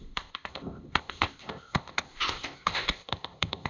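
Stylus tapping and clicking on a tablet screen while drawing short tick marks and numbers by hand: a string of irregular sharp clicks, about three or four a second.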